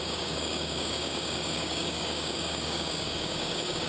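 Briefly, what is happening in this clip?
Electric motors and propellers of an FPV multirotor whining steadily, heard through its onboard camera.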